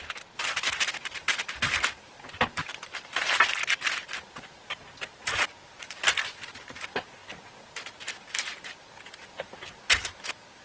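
A spoon clinking and scraping against a mixing bowl and parchment paper rustling as batter is dropped in small mounds onto a lined baking tray: irregular short clicks and scrapes.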